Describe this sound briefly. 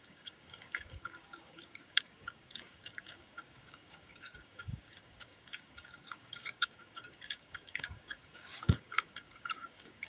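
Irregular faint clicks and ticks, with a few soft low knocks.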